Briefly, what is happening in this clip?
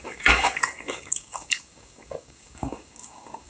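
Close-miked chewing of chewy beef intestine (gopchang) hotpot: scattered wet mouth clicks and smacks.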